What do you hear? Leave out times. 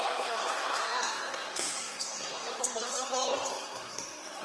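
Futsal match in an echoing sports hall: players calling out to each other, with the ball being kicked and bouncing on the court floor.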